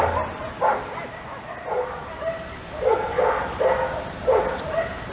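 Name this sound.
dog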